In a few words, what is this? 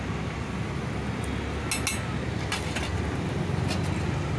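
sizzling omelette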